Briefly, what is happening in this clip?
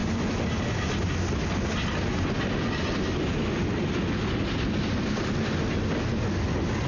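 Canadian National SD70M-2 diesel freight locomotive approaching and passing with a steady low engine drone.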